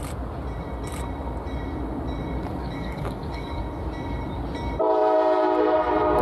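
Approaching train's locomotive horn sounding one blast of about two seconds, a chord of several tones, starting about four and a half seconds in over a steady low rumble.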